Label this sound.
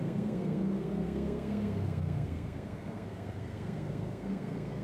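vehicle engine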